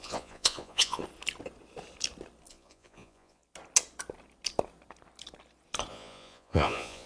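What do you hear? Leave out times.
Close-up eating of braised chicken heads: wet sucking and chewing with crunching and many sharp mouth clicks.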